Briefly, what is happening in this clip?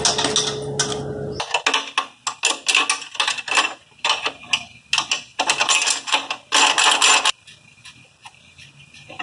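Metallic clicking and clatter from a foot-pumped hydraulic scissor lift for motorcycles as it is worked.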